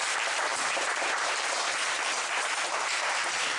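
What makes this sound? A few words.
audience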